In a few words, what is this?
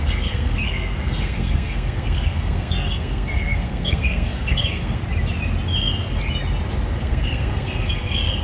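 bird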